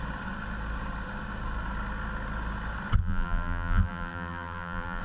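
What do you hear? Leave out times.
A small motor drives a kayak along at speed: a steady drone, with water rushing and splashing along the hull.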